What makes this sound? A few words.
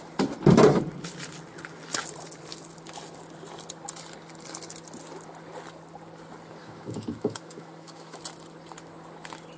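kayak gear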